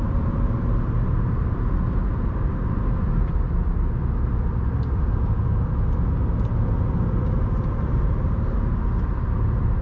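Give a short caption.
Audi A1 1.6 TDI's four-cylinder diesel engine running steadily under way, with tyre and road rumble underneath.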